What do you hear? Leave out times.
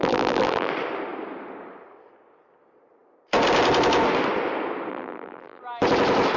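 M240B machine guns firing short bursts, about ten in all at uneven intervals.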